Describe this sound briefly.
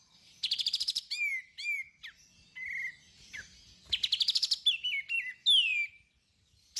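Kapas tembak bulbul singing.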